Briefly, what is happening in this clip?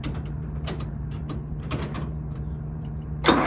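John Deere 4010 tractor engine starting: a low steady hum with a few clicks.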